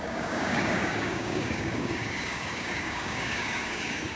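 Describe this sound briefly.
A Polish EP08 electric locomotive passing at speed, its rushing rail noise swelling and fading.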